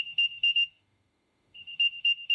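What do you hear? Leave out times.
Apple AirTag playing its find-me sound from its built-in speaker, set off from the Find My app on a paired phone.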